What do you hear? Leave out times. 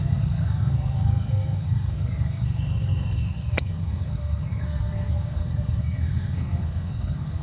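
Outdoor ambience: a steady low rumble and a steady high hiss.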